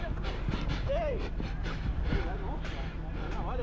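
Players' voices calling out across an outdoor football pitch, in short scattered calls over a steady low hum.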